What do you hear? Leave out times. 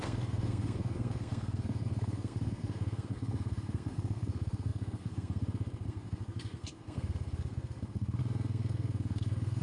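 Small motorcycle engine running as the bike rides along, heard from the passenger seat.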